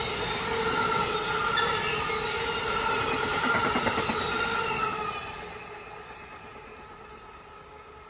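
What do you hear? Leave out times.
Amtrak Amfleet passenger cars passing on electrified track, with wheels running on the rails and a steady high ringing over the rumble.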